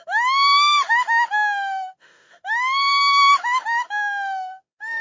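A woman crying hard: two long high wails that rise, break into short sobbing catches and trail off in a falling cry, then a run of short broken sobs near the end.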